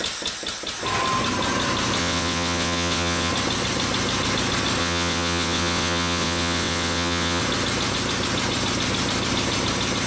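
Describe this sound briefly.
Air-powered hydraulic pump running with a fast, even pulse as it drives an 8-ton hydraulic ram pushing a keyway broach through a steel roller die.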